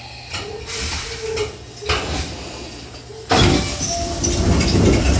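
Hankyu train's double sliding doors opening at a station: a sudden loud hiss as they start, the rumble of the panels sliding apart for about two seconds, and a sharp thump near the end as they reach their stops. Before that, a faint squeal as the train comes to a halt.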